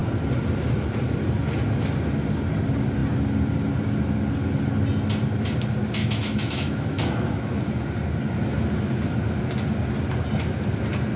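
Cabin noise of a CAIO E-Millennium electric bus on an Eletra chassis driving slowly over cobblestones: a steady low rumble of tyres and body, with rattles and clicks from the fittings, busiest about four and a half to six and a half seconds in.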